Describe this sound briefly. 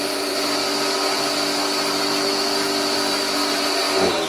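Electric pressure washer running, its motor and pump held at a steady pitch under the hiss of the water jet.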